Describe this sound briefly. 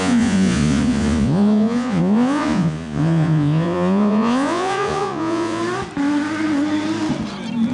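Porsche 997 GT3 rally cars' flat-six engines at full throttle on a rally stage.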